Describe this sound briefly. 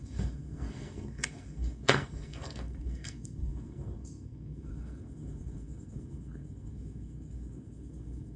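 Felt-tip marker scratching on cardstock paper as small shapes are colored in, quiet.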